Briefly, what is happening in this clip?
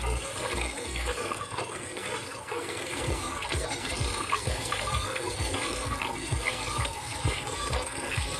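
Milk squirting from a cow's teats into a partly filled plastic bucket during hand milking: a steady hiss and splash of milk streams.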